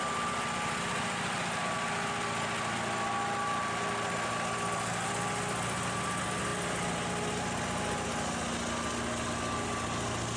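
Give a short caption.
Scania R580's V8 diesel engine running steadily at low revs as the heavy truck pulls a bulldozer-laden lowboy trailer slowly past, its note wavering only slightly.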